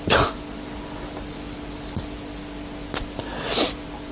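A quiet pause at the microphone with a faint steady hum: two short breaths, one just after the start and one near the end, and two sharp clicks in between, about a second apart.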